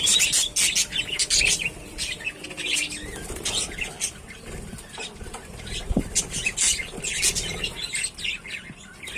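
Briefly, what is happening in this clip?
A flock of budgerigars chattering and chirping continuously, a dense mix of quick high chirps that comes in louder and quieter spells.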